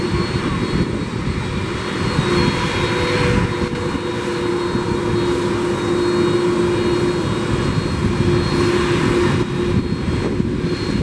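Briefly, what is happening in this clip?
Airbus Beluga ST's jet engines running steadily on the ground: a constant high whine over a low rumble.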